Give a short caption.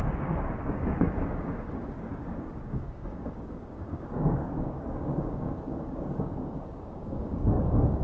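Thunderstorm.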